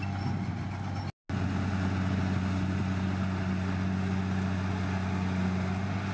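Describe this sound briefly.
Komatsu D53P bulldozer's diesel engine running steadily under work, a constant low hum.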